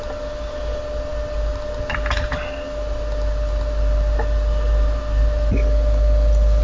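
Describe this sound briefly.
Steady low hum with a few scattered clicks of computer keys and a mouse as commands are typed into CAD software.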